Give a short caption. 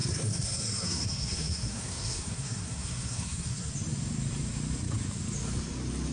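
Outdoor ambience.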